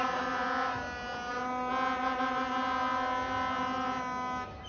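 A hand-held plastic horn of the vuvuzela kind, blown in long steady blasts on one low note. There is a short break about a second in, and the blast stops shortly before the end. Crowd noise from the protest runs underneath.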